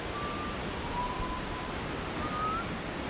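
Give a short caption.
Whitewater rapids of a steep mountain creek rushing steadily in a loud, continuous roar of water.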